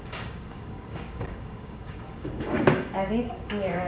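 Small knocks and clicks with some rustling as items are taken out of a car's door pocket and cabin. The sharpest knock comes near the end, followed by a few quiet spoken words.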